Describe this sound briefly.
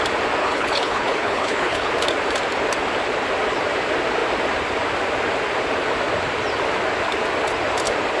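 Six Mile Water river flowing: a steady rushing of water.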